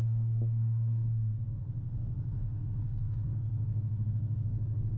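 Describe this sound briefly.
Steady low engine and road drone of a Chevrolet Suburban being driven, heard from inside.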